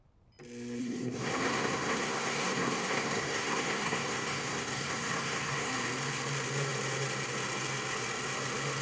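High-power blender switched on about half a second in, spinning up over the next second, then running steadily at full speed, chopping chunks of cucumber into a tomato purée. It blends without cavitation because there is enough liquid around the blade.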